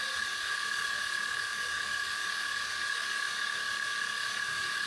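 Sieg X1 micromill engraving 6061 aluminum with a 90-degree V-bit at 2500 rpm. The machine gives a steady whine over a continuous hiss of the bit cutting, with no change in level.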